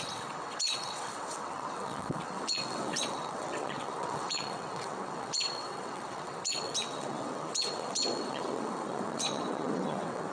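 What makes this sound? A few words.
robin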